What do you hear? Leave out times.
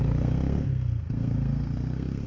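TVS Ronin's single-cylinder motorcycle engine revving loudly as the bike moves off.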